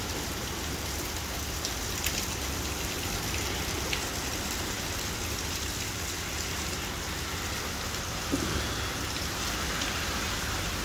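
Heavy rain pouring steadily, an even hiss of rainfall.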